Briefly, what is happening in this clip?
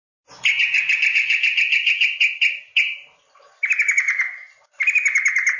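Yellow-vented bulbul (trucukan) calls, presented as a female's lure call to males.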